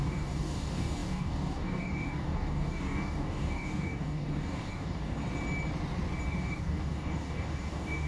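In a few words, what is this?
reversing alarm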